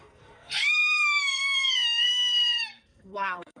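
A shrill, high-pitched shriek held for about two seconds, rising sharply at the start, then holding and sagging slightly in pitch before it cuts off. A short, lower voice sound follows near the end.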